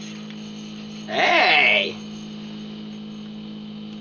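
A steady low electrical hum throughout, broken about one and a half seconds in by one short vocal sound, a brief exclamation lasting under a second.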